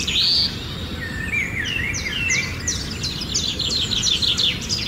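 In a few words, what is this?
bird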